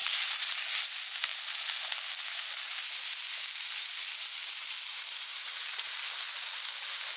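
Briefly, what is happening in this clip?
Slices of meat searing on a hot metal griddle plate over a fire: a loud, steady sizzle with fine spitting crackles throughout.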